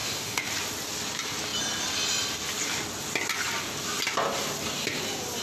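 Pad thai rice noodles stir-fried in a hot wok: a metal spatula and ladle scrape and toss against the pan over a steady sizzle, with a sharp knock of metal on the wok about half a second in.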